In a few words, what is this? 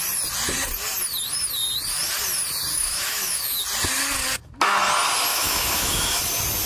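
power tool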